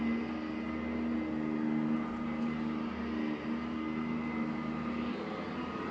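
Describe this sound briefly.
Sanitaire SC899 direct-air commercial upright vacuum running on carpet: a steady high motor whine over a noisy hum.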